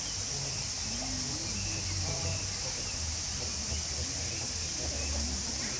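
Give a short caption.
Steady high-pitched drone of insects, with a faint murmur of distant voices.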